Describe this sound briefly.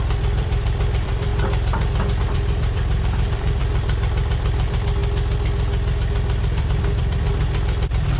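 Old Massey Ferguson backhoe's engine running steadily with a knocking clatter, with occasional metallic clanks scattered through.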